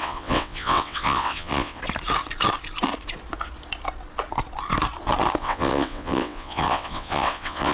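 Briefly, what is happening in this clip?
Ice cubes coated in matcha powder being bitten and chewed close to the microphone: a dense, fast run of sharp crunches.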